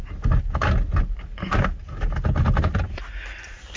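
Manual gear lever of a 2001 Hyundai Tiburon being worked by hand, making a string of irregular clicks and clunks from the lever and shift linkage. A short rustling noise follows about three seconds in.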